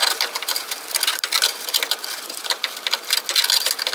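Rapid, irregular clicking and scratching of a tool working over rusty sheet-metal bodywork during clean-up, several sharp ticks a second.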